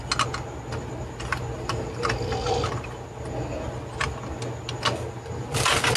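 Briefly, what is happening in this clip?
Plastic Kyutama capsule toys being handled: light plastic clicks and clatter.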